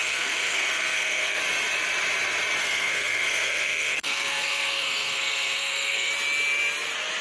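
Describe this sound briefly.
Angle grinder with a thin cutoff disc cutting through circular-saw-blade steel: a steady high motor whine over a harsh grinding hiss, the pitch sagging slightly as the disc bites and picking up again.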